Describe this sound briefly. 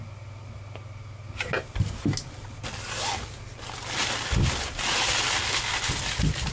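Cardboard box and packaging being handled.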